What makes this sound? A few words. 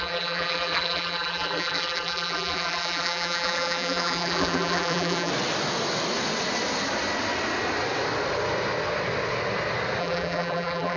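jet airliner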